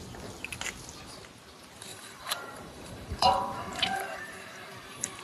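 Wet squishing of raw trout being gutted and cleaned by hand, with a few small clicks. About halfway there is a sharp knock with a brief metallic ring.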